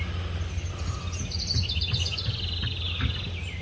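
A songbird singing a rapid trill of high notes that slides downward in pitch, starting about one and a half seconds in and lasting under two seconds, over a steady low background rumble.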